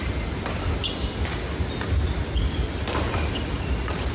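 Badminton doubles rally: four sharp racket-on-shuttlecock hits spread about a second apart, with short squeaks of shoes on the court floor and a steady low hum of the hall.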